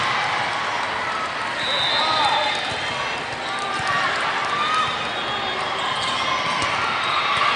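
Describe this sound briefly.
Volleyball play in a busy sports hall: crowd chatter and calls run throughout, with sharp ball contacts now and then and short high squeaks from shoes on the court.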